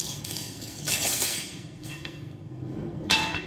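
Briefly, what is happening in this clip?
Hand tools handled on wooden slats.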